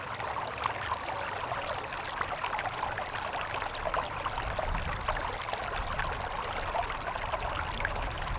Via Fossa Cieca, Massa MS, Italia - Frigido
Una registrazione in "close up" delle acque del fiume Frigido, che scorre sotto al ponte di ferro.
Massa MS, Italy, 8 August